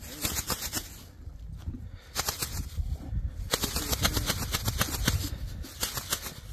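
Hoofbeats of a young horse trotting and cantering on paddock ground, in quick runs of knocks that come thickest in the middle, over a steady low rumble.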